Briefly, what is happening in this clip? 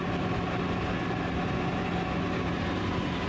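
Tecnam P2002 Sierra's Rotax 912 flat-four engine and propeller droning steadily in cruise, heard inside the cockpit.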